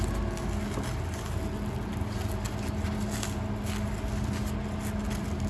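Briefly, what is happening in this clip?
Soft crackling and faint tearing as hands pull apart a freshly baked pandesal roll with a breadcrumb-coated crust, over a steady low hum.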